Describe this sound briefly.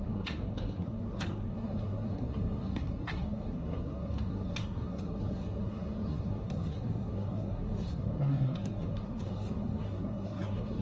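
Scattered sharp metal clicks and ticks as the oil filter cover is fitted and tightened under a Honda Vario scooter, over a steady low hum.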